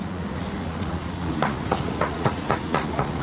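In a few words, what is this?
knocking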